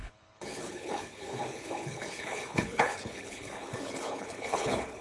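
A plant pot scraping and clattering across a tile floor as a small dog drags it, with a few sharp knocks.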